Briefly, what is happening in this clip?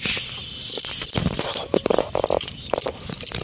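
A wet fishing net clogged with waterweed being pulled and picked through by hand: irregular rustling, crackling and snapping.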